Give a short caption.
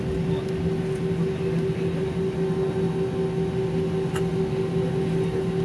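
Airliner cabin noise while taxiing: a steady drone with constant low tones from the jet engines running at low thrust.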